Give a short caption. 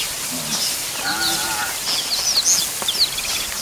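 Bushveld ambience: many short bird chirps throughout.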